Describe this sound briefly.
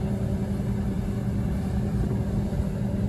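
John Deere 9770 STS combine running, a steady engine drone with a strong low hum that holds one pitch throughout.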